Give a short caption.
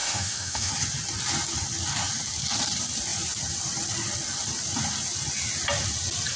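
French toast frying in oil in a nonstick pan over a low flame: a faint, steady sizzle.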